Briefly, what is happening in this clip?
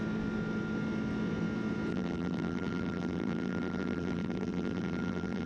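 Jet airliner's engines at takeoff thrust heard from inside the cabin: a loud, steady roar with a low hum and a thin whining tone above it, through the takeoff roll and liftoff.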